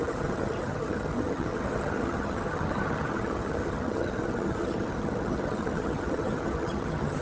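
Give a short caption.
Steady buzzing hum of outdoor street ambience.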